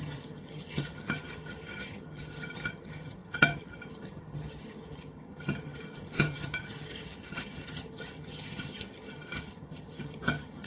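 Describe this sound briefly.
Irregular light clinks and knocks on a ceramic serving platter as fried qatayef are set down and arranged on it, over a faint steady hum.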